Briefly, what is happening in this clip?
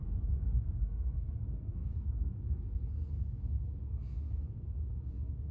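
Steady low rumble of road and tyre noise from a small electric car driving along a city street, heard from inside the cabin.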